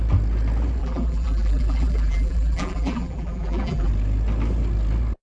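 Tracked excavator's diesel engine running steadily with a low rumble, with a few short knocks of the machine at work. The sound cuts off suddenly just before the end.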